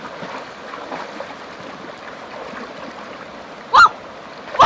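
Shallow stream water trickling and gurgling steadily, then near the end a woman's two short, loud, high-pitched cries, the second about a second after the first and louder.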